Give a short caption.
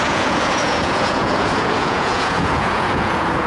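Jet engines of an SAS Boeing 737 on final approach, passing low overhead: a loud, steady roar.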